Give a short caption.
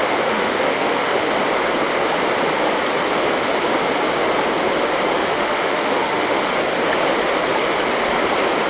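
Flowing river water rushing steadily, an even hiss without breaks.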